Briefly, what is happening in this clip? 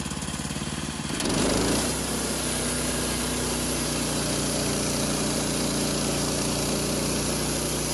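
Gasoline engine of a Woodland Mills portable bandsaw sawmill running steadily.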